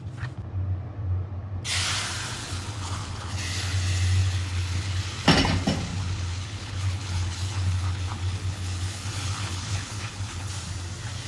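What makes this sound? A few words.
sizzling pan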